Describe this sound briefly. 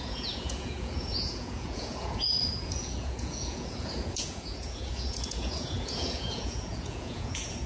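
Birds chirping in short, scattered calls over a low, steady background rumble, with a few sharp clicks.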